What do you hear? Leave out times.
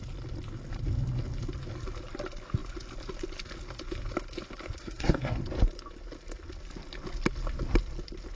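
Sea water sloshing and gurgling, heard muffled through a camera submerged while swimming, with scattered small clicks.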